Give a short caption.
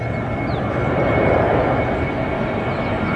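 Twin-engine jet airliner's engines at takeoff thrust during the takeoff roll.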